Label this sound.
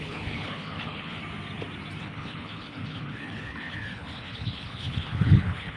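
outdoor ambience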